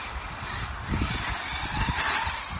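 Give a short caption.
Radio-controlled car's motor whining.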